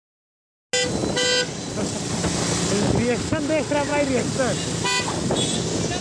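Silence for about a second, then sound cuts in with two short vehicle horn honks in quick succession. Voices follow, and another short honk comes near the end, over traffic noise.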